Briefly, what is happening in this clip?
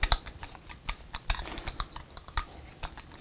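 Screwdriver winding the pistol-grip screw into an AR lower receiver: faint, irregular small clicks and taps as the tool turns and knocks against the polymer grip and metal receiver.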